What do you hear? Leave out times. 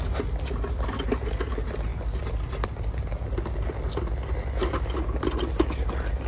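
Rustling and scattered clicks of a weigh sling and its straps and metal fittings being handled and hooked onto a hanging dial scale, over a steady low rumble.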